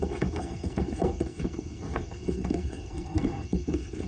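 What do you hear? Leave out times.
Hand screwdriver turning screws out of a Keurig K-Supreme coffee maker's plastic base, with the plastic housing being handled: a run of small clicks, ticks and scrapes, with a few louder knocks.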